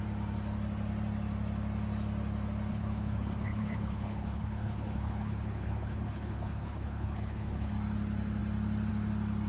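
A steady low hum that holds unchanged, with no rise or fall in pitch.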